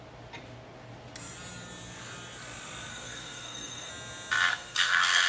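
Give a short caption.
Rotary tool with a small abrasive cut-off wheel cutting along the seam of a plastic AC adapter case. The cutting comes in spells.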